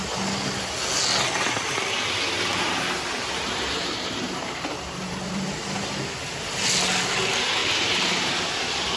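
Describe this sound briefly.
Model diesel locomotive hauling coaches along the track.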